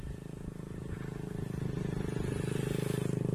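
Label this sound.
motorcycle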